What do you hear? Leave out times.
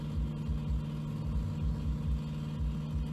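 Engine and exhaust of a 1500-horsepower Chevrolet S10 street truck cruising at a steady speed, heard from inside the cab: an even drone that holds one pitch, with an uneven low rumble underneath.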